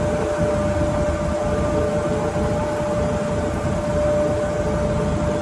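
Wooden river boat's engine running steadily, with a constant whining tone over the rumble.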